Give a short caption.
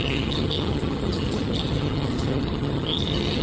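Samsung 8 kg top-load washing machine spinning its drum below full speed to wring water from the clothes: a steady low hum. Repeated short high chirps sound over it.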